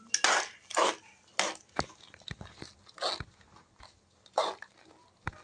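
A ladle stirring thick mushroom gravy in a metal pot: irregular wet scrapes and a few sharp knocks against the pot, about one or two a second, as freshly added coconut paste and water are mixed in.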